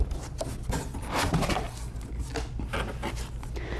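Cardboard box flaps being opened and folded back by hand: faint rustles and scrapes of cardboard with a few light knocks.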